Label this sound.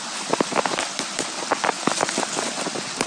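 metal stove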